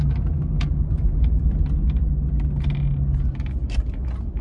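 Truck cab while driving: a steady low engine and road rumble, with irregular light clicks and rattles throughout.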